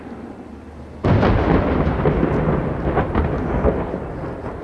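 Opening of a fireworks show: a sudden loud thunder-like rumble with crackling that starts about a second in, stays strong for a few seconds and slowly dies away.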